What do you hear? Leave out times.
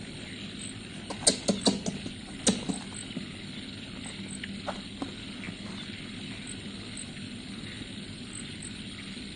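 Disposable diaper being handled.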